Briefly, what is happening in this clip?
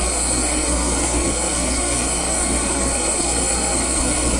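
Radio static from a Fur-Tech CD/cassette boombox's speakers: a steady, even hiss with a bright high edge, unchanging throughout, the crackling noise of a radio with no station coming in.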